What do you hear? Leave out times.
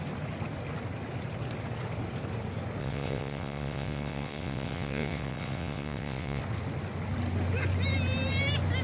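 Steady wind noise on the microphone over the wash of shallow creek water running among rocks.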